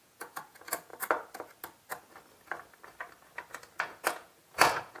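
Screwdriver working the terminal screw of a single-phase energy meter to clamp a wire: a run of irregular light clicks and ticks of metal on metal and plastic, with the loudest couple of clicks near the end.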